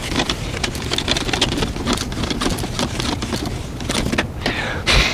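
Felt whiteboard eraser rubbing across a whiteboard: a faint run of quick scrubbing and scratching strokes, with a louder swish about four and a half seconds in.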